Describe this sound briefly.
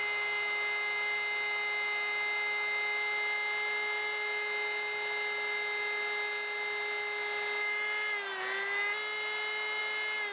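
Electric wood router switched on: its motor spins up within a moment to a steady high whine and runs at speed, with a couple of brief dips in pitch.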